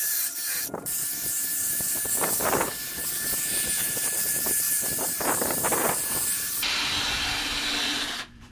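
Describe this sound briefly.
Cordless drill spinning a 3000-grit sanding disc against a plastic headlight lens: a steady motor whine with the hiss of dry sanding.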